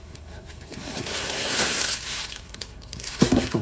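Tissue paper rustling and crinkling as it is pulled from inside a new sneaker and handled, swelling over the first couple of seconds, with a few short low thumps near the end.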